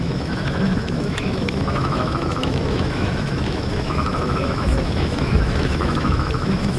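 Night-time animal chorus: short trilled calls repeating every second or two over a steady high drone, with a few faint crackles from a campfire.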